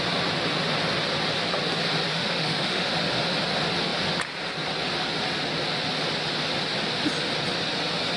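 Double-shaft multi-rip circular saw machine running with a steady, loud rushing noise as a log cant is ripped into several boards at once, dipping briefly about halfway through.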